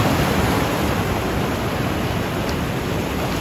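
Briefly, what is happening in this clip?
Ocean surf washing over rocky ledges: a steady rush of breaking and draining water.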